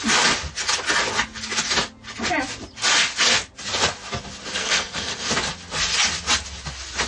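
Plastic wrapping and foam packing sheets rustling and crinkling in irregular bursts as a part is pulled out and unwrapped by hand.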